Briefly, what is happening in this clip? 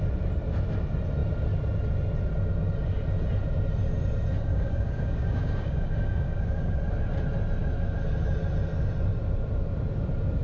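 Alstom Citadis low-floor tram running between stops, heard from on board: a steady low rumble of wheels and running gear on the rails, with faint steady whining tones above it.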